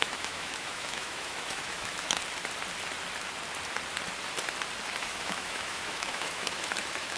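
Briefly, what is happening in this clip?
Light drizzling rain falling steadily: an even hiss with scattered, irregular ticks of individual drops.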